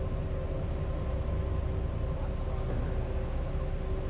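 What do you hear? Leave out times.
Large party fishing boat's engines running steadily while under way: a low rumble with a steady hum over it.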